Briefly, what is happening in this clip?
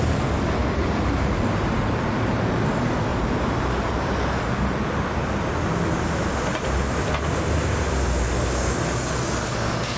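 Street traffic: double-decker buses and cars passing and idling in a queue, their diesel engines running steadily.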